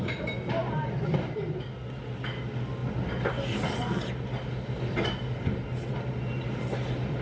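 Restaurant ambience: a steady low hum under scattered light clinks and knocks of tableware, with faint voices.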